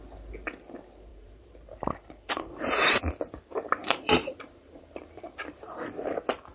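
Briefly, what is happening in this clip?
Close-up chewing of spaghetti and fried mushrooms, soft and wet.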